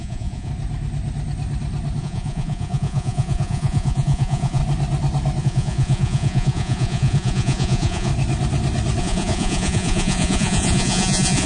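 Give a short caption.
Diesel locomotive hauling a passenger train, approaching along the track.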